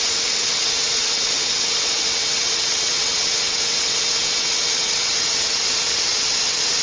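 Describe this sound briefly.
DIY CNC machine's spindle and end mill cutting aluminium: a loud, steady machine whine with several held tones over a constant hiss.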